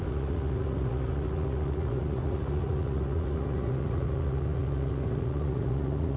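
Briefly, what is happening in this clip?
Small helicopter in flight heard from inside the cabin: a loud, steady drone of engine and rotor with a strong low hum.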